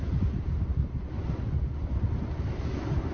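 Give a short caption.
Heavy, wind-driven thunderstorm rain pelting a car's windshield and roof, heard from inside the car, with gusting wind. It is a steady loud rush that surges and eases, with a heavy low rumble.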